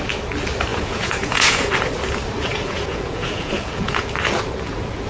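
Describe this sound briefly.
Plastic biscuit wrapper of an Oreo packet crinkling and crackling as it is handled and cut open with scissors.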